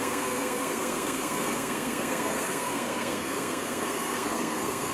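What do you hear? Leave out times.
Steady sizzle of meat frying in oil on a large flat griddle.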